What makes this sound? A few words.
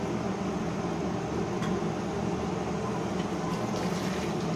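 stirring pan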